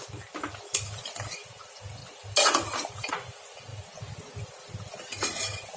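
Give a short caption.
A metal ladle stirring thick nihari gravy in an aluminium pressure-cooker pot, knocking and scraping against the pot's sides in scattered clinks. The gravy has just been thickened with a flour slurry.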